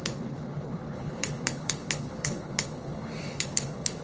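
Puregon injection pen's dose knob clicking as it is turned: about a dozen sharp clicks in uneven runs while a 150 dose is dialled up.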